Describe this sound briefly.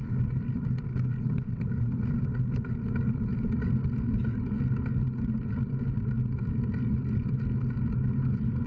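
Mountain bike ridden fast over a dirt trail, heard from a camera riding on the bike or rider: a steady low rumble of wind and tyres.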